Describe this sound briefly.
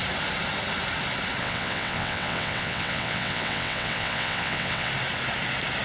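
Steady outdoor road-traffic noise.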